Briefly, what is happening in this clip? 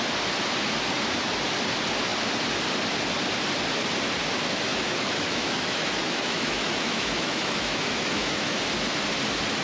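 Steady roar of rushing water from a waterfall and stream in a narrow canyon, close to the microphone.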